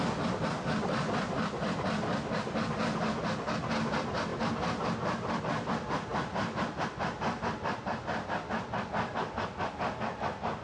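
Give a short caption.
Industrial steam tank locomotive working hard as it hauls a goods train away, its exhaust beating in a rapid, even rhythm with steam hiss. The beats slowly fade as it draws away.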